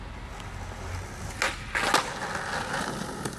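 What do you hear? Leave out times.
Skateboard: a few sharp, separate clacks of the board hitting the ground.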